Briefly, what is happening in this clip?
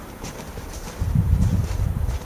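Footsteps crunching through snow as two people walk off.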